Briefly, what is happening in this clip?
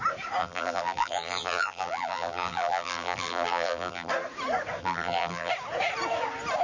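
Dogs barking and yipping over and over without a break, with people's voices mixed in.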